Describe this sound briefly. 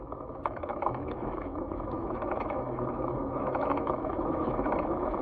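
Steady rushing, rattling noise from a camera moving along a paved sidewalk, building gradually.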